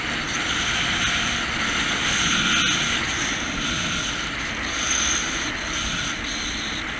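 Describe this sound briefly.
Jet ski running steadily under way, its engine drone mixed with the rush of water past the hull.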